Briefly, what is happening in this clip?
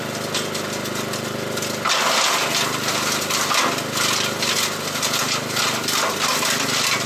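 ELIET Minor 4S garden chipper-shredder running steadily on its small engine.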